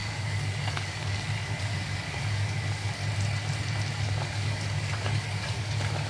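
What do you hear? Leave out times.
Chicken and vegetable broth for couscous boiling in a pot: steady bubbling with scattered small pops, over a steady low hum.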